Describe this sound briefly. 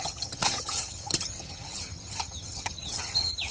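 Hands handling whole raw fish in a metal basin: scattered clicks, taps and knocks.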